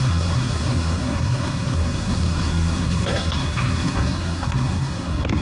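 Minced pork with shiitake and onion sizzling in a non-stick pan over a steady low hum, with wooden chopsticks clicking against the pan a few times and one louder knock near the end.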